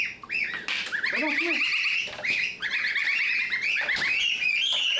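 A group of goslings peeping loudly and without a break in quick, rising-and-falling chirps, with a lower call about one and a half seconds in.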